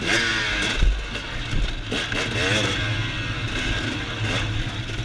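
2017 Husqvarna TX 300's two-stroke single-cylinder engine revving up and down several times as the dirt bike is ridden along a trail, with wind noise on the helmet-camera microphone. There is a thump about a second in.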